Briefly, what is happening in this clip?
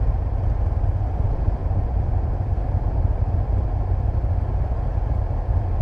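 Heavy wind noise buffeting the microphone of a moving motorcycle, with the steady running of a Honda CBF600's inline-four engine and road noise underneath.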